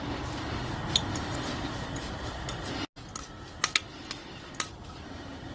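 Metal parts of a small gas burner for a 5-inch gauge steam locomotive clicking and clinking as they are handled and fitted together by hand: a scattering of light, sharp clicks, bunched about halfway through.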